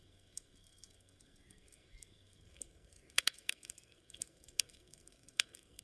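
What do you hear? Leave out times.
Wood and charcoal fire crackling under a pot.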